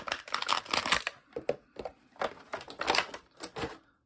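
Clear plastic blister bubble crackling and clicking as an action figure is worked out of it by hand: dense crackles for about the first second, then scattered sharp clicks.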